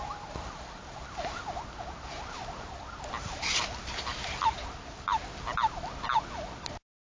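Toads in a mating ball giving short, chirping calls over a light hiss, several loud ones in quick succession near the end. The sound cuts off abruptly about seven seconds in.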